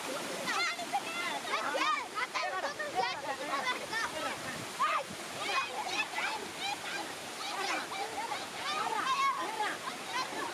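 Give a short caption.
Water pouring over a low concrete weir in a steady rush, with several excited voices shouting and calling over it throughout.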